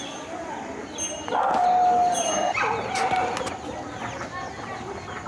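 An animal call, about a second long and slightly falling in pitch, about a second in, followed by a weaker call and a few small high chirps.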